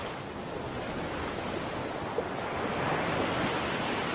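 Ocean waves: a steady rushing wash of surf.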